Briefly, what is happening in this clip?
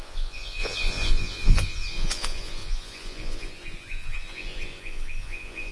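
Footsteps and rustling through dry leaf litter and brush, with a few sharp snaps, while a high-pitched animal trill runs steadily in the background.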